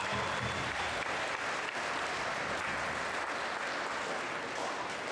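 A large audience applauding, with a low hum underneath for about the first second, and the clapping easing slightly near the end.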